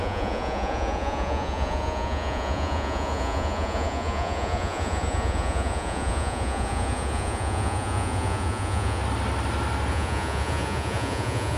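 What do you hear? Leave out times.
V/Line N class diesel-electric locomotive passing close by at the head of a passenger train. It gives a heavy low engine rumble, with a high whine and other engine tones rising slowly in pitch.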